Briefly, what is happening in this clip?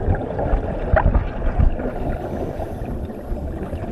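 Underwater recording through a camera housing: a steady, muffled rush of water noise.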